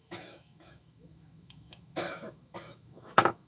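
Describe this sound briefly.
A person coughing several times in short separate bursts.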